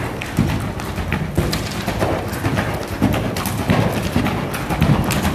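Hoofbeats of a horse cantering on the soft sand footing of an indoor arena: dull thuds with a few sharper clicks, in uneven groups.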